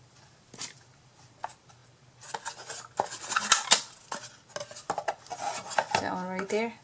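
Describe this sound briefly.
Thin wooden craft pieces knocking and clattering as a small wooden drawer is handled and slid into a wooden drawer unit, with scattered sharp clicks and taps.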